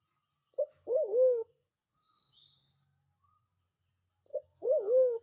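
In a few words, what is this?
dove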